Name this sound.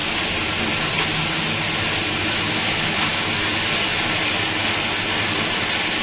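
hiss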